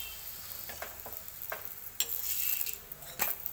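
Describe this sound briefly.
Rice-flour roti sizzling in oil on a hot tawa, a steady frying hiss.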